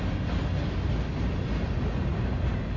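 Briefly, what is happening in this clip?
Long freight train of loaded flatcars rolling past at close range.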